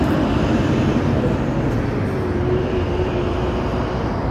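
Steady city road traffic: a low rumble of passing cars, with a faint engine hum held for a second or two in the middle.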